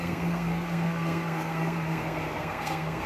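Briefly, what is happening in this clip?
Commercial immersion blender motor running in a tall plastic container, puréeing roasted tomatoes, peppers and onion with toasted bread cubes into a thick sauce.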